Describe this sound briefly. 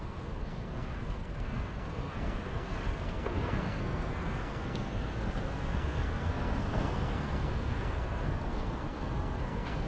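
Wind rushing on the microphone and tyre and road noise of a bicycle ridden on wet streets, with motor traffic passing. Short clicks and knocks come scattered throughout.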